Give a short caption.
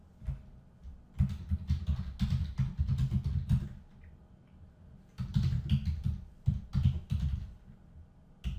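Typing on a computer keyboard.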